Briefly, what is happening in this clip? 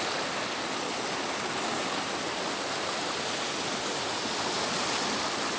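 Muddy floodwater rushing across a tar road in a steady torrent, breaking up the asphalt as it flows over it.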